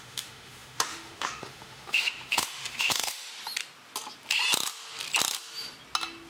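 Hand ratchet with a 9/16 socket clicking in quick irregular runs as nuts are run down onto the studs of a Firestone air spring, through its upper mounting bracket, with a short pause about halfway.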